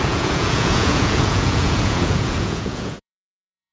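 Steady rushing of sea surf and wind, which cuts off abruptly about three seconds in.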